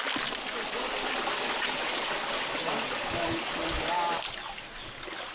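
Shallow stream water rushing and splashing around the feet of someone wading through it, with a few sharper splashes at the start.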